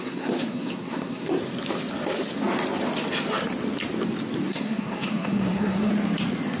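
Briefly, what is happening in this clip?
A man chewing mouthfuls of rice and pork curry eaten by hand, with scattered wet smacks and small clicks of the mouth.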